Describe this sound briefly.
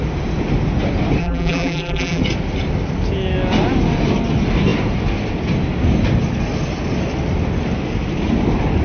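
Steady, loud rumble of rolling vehicle and rail noise among container-laden freight wagons.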